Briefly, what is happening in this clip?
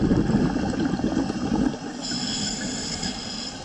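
Scuba diver breathing through a regulator underwater: long bubbly gurgles of exhaled air alternate with three short hissing inhales.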